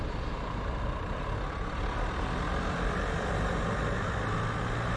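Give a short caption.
Car driving slowly through city streets: a steady low rumble of engine and tyres on the road.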